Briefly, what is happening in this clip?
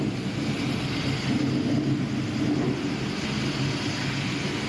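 Electric floor grinding machine grinding dry concrete: a loud, steady motor drone with a gritty scraping hiss from the disc on the floor.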